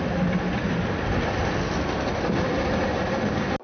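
Automated warehouse conveyor system running: a loud, dense, steady mechanical rattle and hum that cuts off suddenly near the end.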